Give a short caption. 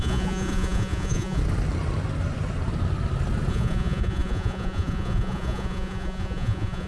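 City street traffic: motorbikes, tuk-tuks and cars running by over a steady low rumble.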